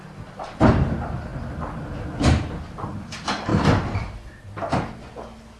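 Irregular thumps and knocks inside a stopped commuter train car, about five over a few seconds, the loudest about half a second in.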